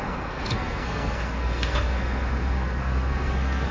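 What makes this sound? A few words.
road traffic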